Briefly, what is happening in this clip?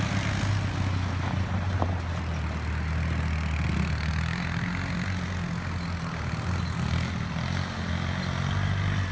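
Hammerhead R-150 utility vehicle's small single-cylinder gas engine running steadily as it is driven over snow.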